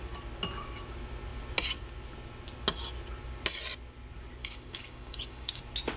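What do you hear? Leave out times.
Metal fork clinking and scraping on a ceramic plate while eating, irregular sharp clicks over a steady low hum.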